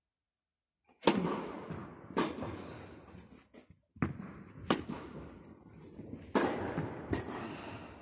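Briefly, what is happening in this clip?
Tennis ball being hit by rackets in a doubles rally.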